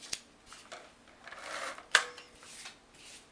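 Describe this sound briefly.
Scotch ATG adhesive tape gun run along cardstock to lay down tape: several rasping passes, each ending in a sharp click as the gun is lifted and the tape cuts off.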